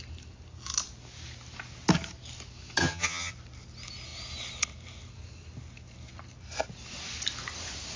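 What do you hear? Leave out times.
Close-up chewing and biting of a piece of fruit, with scattered small mouth clicks over a faint steady low hum.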